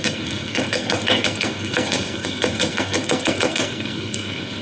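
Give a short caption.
Cleaver blade slicing lemongrass into thin rings on a wooden cutting board.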